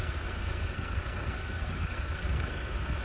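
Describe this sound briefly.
Vehicle engine idling: a steady low rumble.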